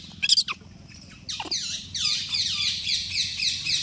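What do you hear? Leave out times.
High-pitched animal calls.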